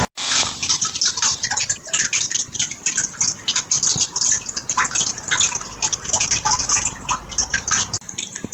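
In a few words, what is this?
clicks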